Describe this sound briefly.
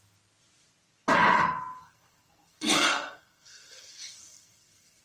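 Deadlift reps with a plate-loaded barbell.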